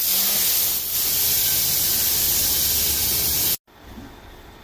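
A loud steady hiss over a low hum, dipping briefly about a second in and cutting off suddenly near the end.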